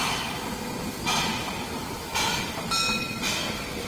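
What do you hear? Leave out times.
Narrow-gauge steam tank locomotive 99 6001 pulling away slowly with its train.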